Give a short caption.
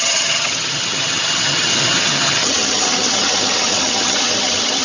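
CNC lathe turning a wooden disk on a finish cut: a loud, steady machine whine of several tones over a hiss.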